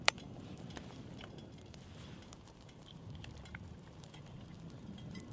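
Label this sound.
egg cracking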